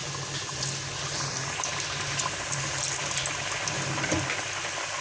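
Pieces of maida dough deep-frying in hot oil: a steady bubbling hiss with scattered small crackles.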